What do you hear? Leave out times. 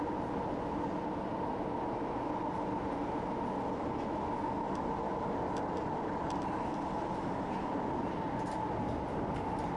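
MTR Ma On Shan Line C-Train cruising between stations, heard from on board. Steady rumble of the wheels on the track, with a steady held tone over it and no change in speed.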